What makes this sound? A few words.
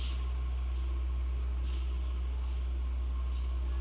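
hum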